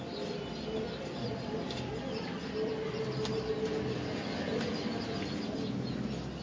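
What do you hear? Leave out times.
Peach-faced lovebird bathing in a metal basin of water: splashing and fluttering its wings.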